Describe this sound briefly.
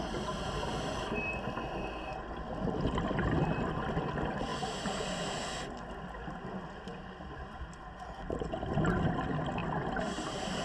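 Scuba diver breathing underwater through a regulator.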